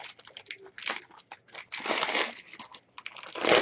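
Gift wrap crinkling and rustling as a small wrapped present is unwrapped by hand: a series of short rustles, with longer ones about two seconds in and just before the end.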